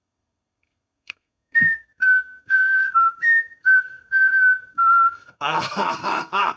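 A person whistling a short tune of about nine clear notes, some higher and some lower. Near the end a loud voice takes over, its pitch sliding up and down.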